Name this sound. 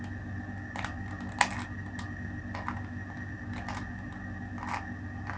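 Rubik's cube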